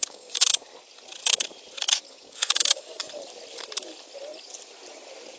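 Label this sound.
cordless drill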